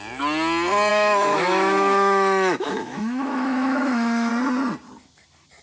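Cow mooing twice: a long moo of nearly three seconds that swoops up at its start, then a second, steadier moo of about two seconds.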